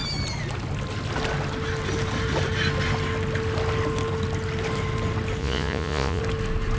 Red Flynn Dr, Beacon, NY, USA - Hudson River at Beacon Sloop Club
Sounds of the Hudson River at Beacon Sloop Club. Zoom H6